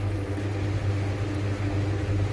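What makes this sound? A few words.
spoon and bowl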